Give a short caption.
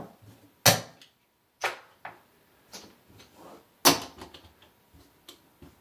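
Casino chips clicking together as they are picked up, stacked and set down by hand, in a series of sharp, irregular clicks.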